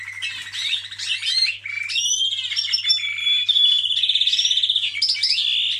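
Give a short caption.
Caged canary-hybrid finches singing a continuous run of fast twittering phrases and long rolled trills.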